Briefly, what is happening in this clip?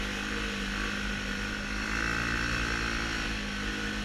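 Sport quad (ATV) engine heard from the rider's seat, revving hard on the ice, its pitch climbing with the throttle and dropping back again and again as the rider accelerates and backs off.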